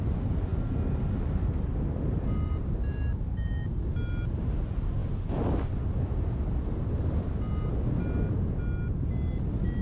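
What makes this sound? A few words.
variometer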